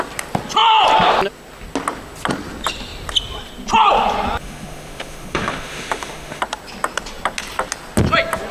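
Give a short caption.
Table tennis rally: the plastic ball clicks sharply off the paddles and the table in quick succession.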